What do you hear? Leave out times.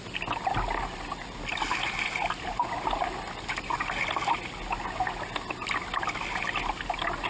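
Water lapping and splashing against a kayak's hull as the kayak is paddled across a lake, in irregular small splashes.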